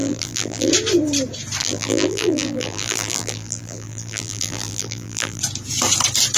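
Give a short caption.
Domestic pigeon cooing.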